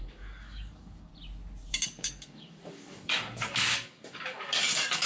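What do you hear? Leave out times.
Metalworking bench handling.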